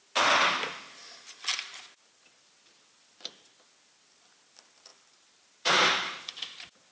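Hand pop-rivet tool setting rivets: two sharp snaps about five seconds apart as the mandrels break, with a few lighter clicks of the tool in between and after.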